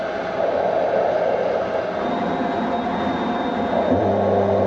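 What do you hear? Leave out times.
Jet fighter in flight: a steady, loud roar of engine and air noise.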